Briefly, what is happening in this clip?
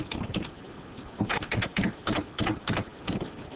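Typing on a computer keyboard: irregular runs of quick key clicks.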